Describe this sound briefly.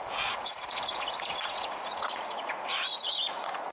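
White-tailed eagles calling.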